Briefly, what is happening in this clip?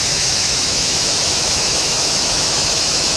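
Steady outdoor background noise: a constant, even rushing hiss with a brighter high-pitched band, and no distinct events.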